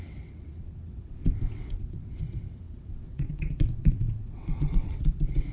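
Typing on a computer keyboard: a scatter of faint, irregular key clicks beginning about a second in.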